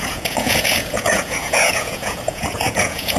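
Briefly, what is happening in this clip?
Two dogs, a Boxer and a Groenendael Belgian Shepherd, panting as they play over a ball, with many short taps and scuffs of their feet on concrete.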